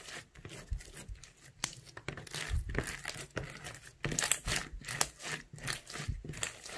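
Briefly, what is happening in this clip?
Clear pink slime full of foam beads being poked, pressed and squeezed by hand, giving a dense, uneven run of sticky pops, clicks and crackles.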